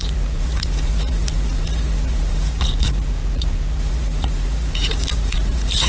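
Handling noise from a handheld camera being moved: a few faint scattered clicks and taps, with two sharp ones close together near the end, over a steady low hum.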